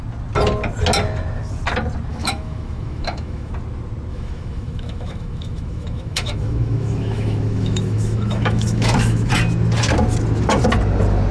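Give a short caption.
Scattered clicks, knocks and rattles of an old parking brake cable being worked free of its metal and plastic frame clips.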